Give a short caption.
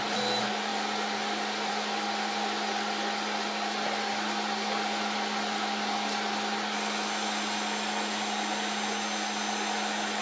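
Snapmaker 2.0 3D printer running with a steady whir of its fans and a constant hum.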